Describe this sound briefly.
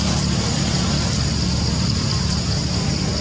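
Steady outdoor background noise: a low even rumble under a steady high hiss.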